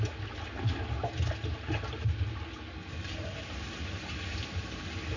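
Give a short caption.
Water running from a kitchen tap into a sink, with frequent knocks and clatter of handling.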